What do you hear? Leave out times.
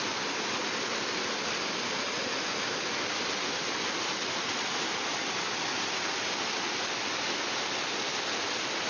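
Waterfall in heavy flow: a loud, steady rush of falling water.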